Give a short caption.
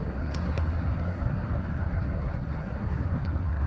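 Steady low rumble of outdoor background noise, with a few faint short ticks.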